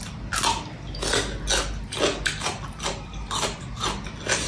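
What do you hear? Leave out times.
Close-up sound of a person chewing food with her mouth.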